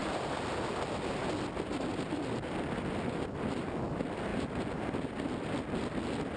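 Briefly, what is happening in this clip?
Subaru Forester 2.5XT's turbocharged 2.5-litre flat-four under load on a circuit lap, with heavy wind noise on the microphone.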